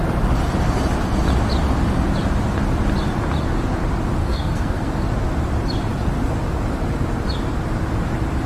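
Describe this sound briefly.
Sparrows chirping.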